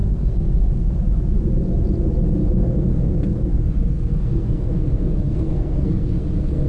tandel, corn field
Inside a corn field. The silent atmosphere and the sound of the leaves, that move in the mild late summer wind. On a path nearby a horse moving uphill. Then the sound of a plane passing the sky.
Tandel, Kornfeld
In einem Kornfeld. Die stille Atmosphäre und das Geräusch der Blätter, die sich im milden Spätsommerwind bewegen. Auf einem angrenzenden Weg geht ein Pferd den Hügel hinauf. Dann das Geräusch von einem Flugzeug am Himmel.
Tandel, champ de maïs
Dans un champ de maïs. L’atmosphère immobile et le bruit des feuilles que déplace le vent d’une douce journée de fin de l’été. Sur un chemin adjacent, un cheval monte dans la colline. Puis le bruit d’un petit avion traversant le ciel.
Luxembourg, September 2011